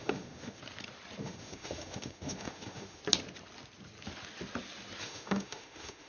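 Cardboard boxes and plastic bubble-wrap packaging being handled while unpacking: scattered rustling and tapping, with a few sharper knocks of box against box.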